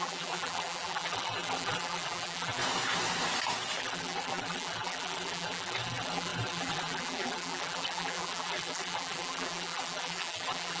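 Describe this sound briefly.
Tomato scrambled eggs sizzling steadily in a frying pan on a tabletop burner.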